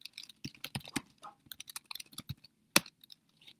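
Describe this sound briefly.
Laptop keyboard typing.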